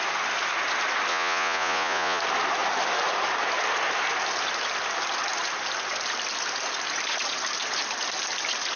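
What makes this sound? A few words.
fountain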